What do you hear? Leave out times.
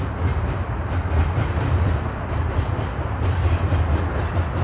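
Double-stack intermodal well cars loaded with shipping containers rolling past on steel rails: a steady, loud low rumble of wheels on track with faint repeated clicking.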